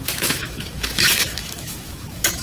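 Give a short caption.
Plastic packaging of a pack of gel pens crinkling as it is handled and put away, with scattered light clicks and knocks.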